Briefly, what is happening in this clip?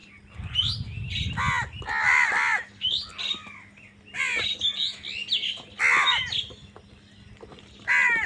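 A flock of house crows cawing, many harsh calls from several birds at once, coming in clusters with short pauses between them.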